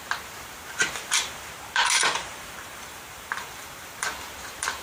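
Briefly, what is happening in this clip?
A metal guitar bridge stud being levered and twisted out of its hole in the body with a hand tool: scattered sharp clicks and short scrapes at irregular intervals, a few coming in quick clusters.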